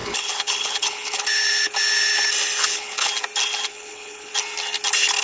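HP DeskJet 3070A inkjet printer running its printhead cleaning cycle and feeding out the cleaning page: a steady whine with many clicks and ticks of the mechanism, and a brief higher tone about one and a half seconds in. The page shows whether ink now flows through the black nozzles after a manual cleaning of the printhead.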